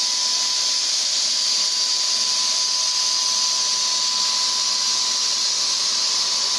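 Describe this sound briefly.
Electric HVLP paint sprayer's turbine switching on and running, its whine climbing quickly to a steady high pitch under a loud rushing hiss of air.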